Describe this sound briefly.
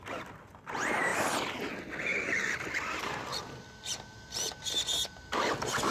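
Traxxas Rustler VXL RC truck's brushless electric motor whining up and down in repeated bursts of throttle as it drives over dirt.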